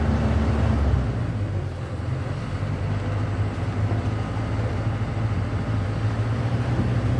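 Heavy truck engine running steadily at low revs, its note shifting down and easing about one and a half seconds in, then holding steady.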